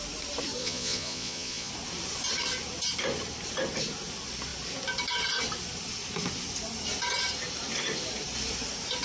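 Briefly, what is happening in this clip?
Irregular small metallic clicks and taps over a steady hiss as oil is applied to a dump truck's door hinges.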